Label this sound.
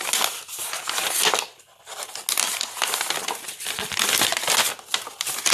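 paper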